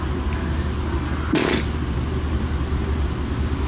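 Squeeze glue bottle sputtering air once in a short burst about one and a half seconds in, over a steady low background hum.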